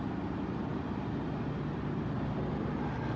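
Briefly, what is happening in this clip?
Steady outdoor background noise, a dense low rumble like road traffic, that holds level throughout.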